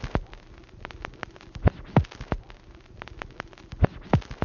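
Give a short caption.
A series of sharp knocks and low thumps at irregular intervals, several coming in close pairs, over a faint steady hum.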